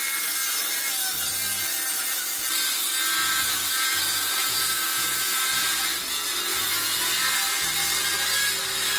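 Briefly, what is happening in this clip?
Table saw ripping a warped pallet board held in a clamped sled: a rising whine as the blade spins up.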